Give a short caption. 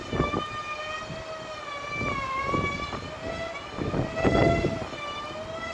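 Traditional Bermuda kite's hummer droning loudly in flight: one buzzing tone with many overtones that wavers slowly up and down in pitch.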